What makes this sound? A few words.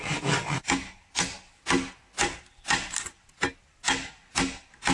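blade on wood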